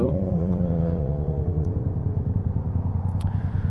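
Motorcycle engines running in traffic: a Yamaha R6 sportbike's inline-four alongside, its note dipping briefly near the start, then falling slowly in pitch and fading over about two seconds, over the steady low running of the rider's own motorcycle. The rider calls the R6 clapped out.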